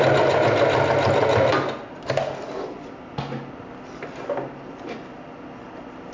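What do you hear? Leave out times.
Singer 4423 Heavy Duty sewing machine stitching at speed, its motor pitch rising and falling.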